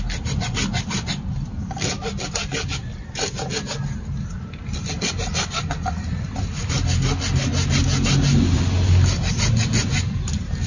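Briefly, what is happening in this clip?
Hand saw cutting through a thin green bamboo pole, in a steady run of back-and-forth strokes of the blade.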